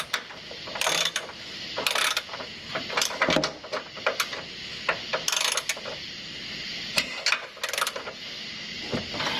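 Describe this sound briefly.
Hand ratchet wrench clicking in short runs of strokes as a bolt is worked under the truck, with pauses between the runs.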